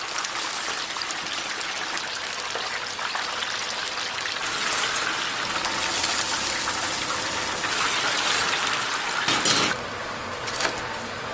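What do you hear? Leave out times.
Chicken deep-frying in hot oil: a steady sizzle and bubble.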